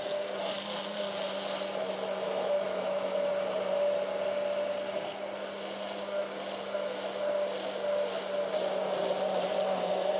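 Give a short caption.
Hand-held immersion blender running without a break in a tall plastic beaker, emulsifying egg, oil, anchovy, lemon and mustard into a creamy Caesar dressing. A steady motor whine with the blade churning the liquid, its tone shifting a little now and then as the blender is worked in the beaker.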